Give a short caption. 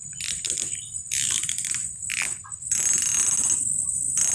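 Fishing reel clicking and whirring in several short bursts as a line is cast and reeled in.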